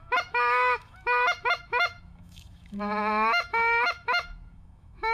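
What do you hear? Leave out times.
A flock of Canada geese honking as they take off and fly, many short honks overlapping in clusters.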